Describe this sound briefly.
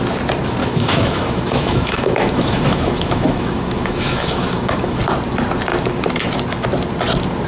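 A rubber spatula folding meringue into a thick batter in a glass bowl: soft scraping against the glass, broken by irregular sharp clicks and knocks as the spatula hits the bowl.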